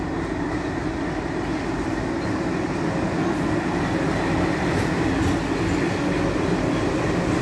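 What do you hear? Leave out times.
Diesel locomotives of a multi-engine consist (two ALCO and one EMD) running with a loud, steady engine drone.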